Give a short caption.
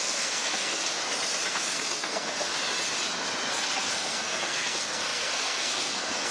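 Double-stack container cars of a freight train rolling past close by: a steady, loud clatter and rumble of steel wheels on the rails, with some high wheel squeal.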